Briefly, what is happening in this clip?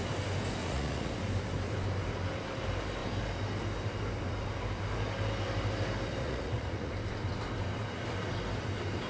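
Container freight wagons rolling steadily past at close range: a continuous rumble of steel wheels on the rails, with faint high-pitched wheel squeal coming and going.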